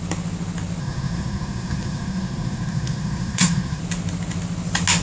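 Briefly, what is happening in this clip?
Sharp, scattered clicks and taps of a screwdriver working on a small plastic housing to get at a battery.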